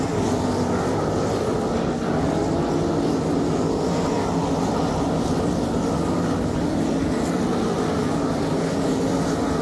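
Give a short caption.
A field of 305 sprint cars racing on a dirt oval, their 305-cubic-inch V8 engines running together in a loud, unbroken drone whose pitch wavers up and down as the cars go around the track.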